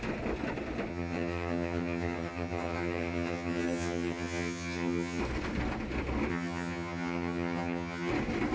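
Heavy rain and floodwater making a steady rushing, pattering noise.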